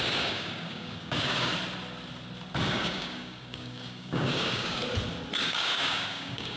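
A series of five heavy thuds, each with a long echoing tail, about one every second and a half. They come from body impacts as two karateka strike, grapple and throw one another down onto floor mats.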